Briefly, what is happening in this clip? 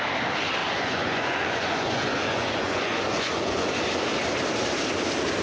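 Twin jet engines of a Boeing 777-200ER airliner on final approach, a rushing jet noise that grows steadily louder as the aircraft closes in and passes low overhead, with a faint thin whine in the loudest stretch.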